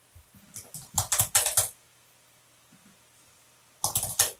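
Computer keyboard typing, faint: a quick run of keystrokes about a second in and a shorter run near the end.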